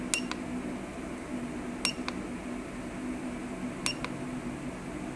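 Keypad buttons on a ZEUS Auto Scanner handheld diagnostic scanner pressed three times, about every two seconds. Each press is a sharp click with a short high beep, followed at once by a second lighter click, as the menu is stepped through to read the stored trouble codes.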